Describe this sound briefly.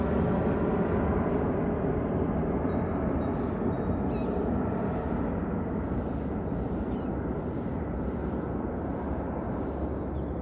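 Twin-engine jet airliner passing overhead.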